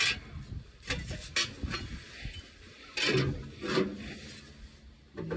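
Handling noise from someone working on a tractor's dash: irregular sharp knocks and clunks, about half a dozen, with rubbing and scraping sounds between them.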